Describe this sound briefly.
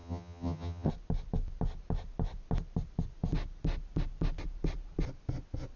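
Prismacolor colored pencil scratching across drawing paper in rapid short back-and-forth shading strokes.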